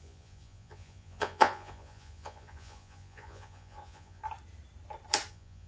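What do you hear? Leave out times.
Scattered small clicks and taps of screws being started by hand into the plastic fender and flight fin of a Onewheel Pint, over a faint low steady hum.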